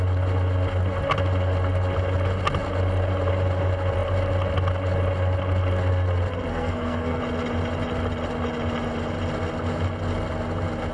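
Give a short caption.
Small speedboat's engine running at speed under a steady rush of wind and water.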